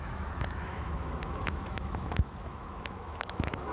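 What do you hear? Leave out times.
Freight train cars rolling along the rails: a steady low rumble of wheels on track.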